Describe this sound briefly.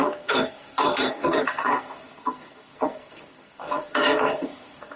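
Brass spud and radiator valve union knocking and clinking against each other as they are lined up and the union nut is started on its threads: a string of light, irregular metallic clicks.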